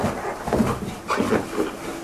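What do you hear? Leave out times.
Rubber Century wellington boots, worn turned down, shuffling and scuffing on a tiled floor, the rubber rubbing against rubber and tile with irregular small knocks.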